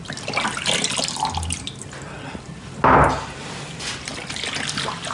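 Hands sloshing and splashing water in a well of flour in a wooden kneading trough, mixing in sourdough starter. About three seconds in comes one sudden loud slap or thump, the loudest sound here.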